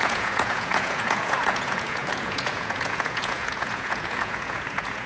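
Table tennis rally: the celluloid ball is struck back and forth off bats and table, sharp clicks about three a second, ending a little under two seconds in. Spectators then applaud the won point, the clapping slowly fading.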